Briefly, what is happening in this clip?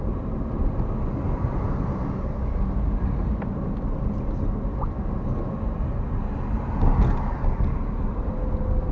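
Steady low rumble of a car driving at road speed, heard from inside the cabin: tyre and engine noise.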